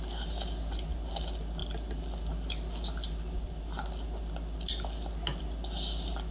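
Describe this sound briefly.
A toddler chewing spoonfuls of almond cornflakes in milk, with short crunchy sounds and sharp clicks of a spoon against the metal bowl scattered through.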